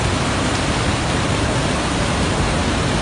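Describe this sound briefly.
Steady, unbroken hiss of falling water from heavy rain and the waterfalls pouring down the cliffs.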